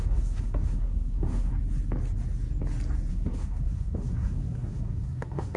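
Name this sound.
footsteps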